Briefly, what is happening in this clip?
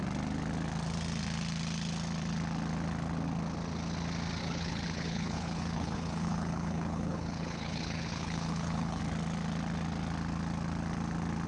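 23 hp Kohler engine on a Go Devil long-tail mud motor, running steadily under load as it pushes the boat through shallow swamp water.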